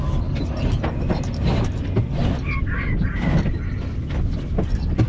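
Rustling sailcloth as a torn headsail is lowered, over a low rumble of wind noise, with scattered knocks and one sharp knock about four and a half seconds in.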